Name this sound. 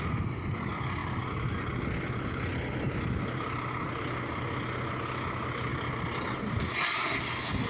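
semi-truck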